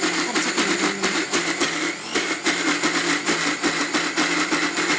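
Electric mixer grinder running with a stainless-steel jar, grinding soaked rice and lentils with a little water into a thick, coarse batter. The motor whine wavers under the load, with a fast rattle throughout.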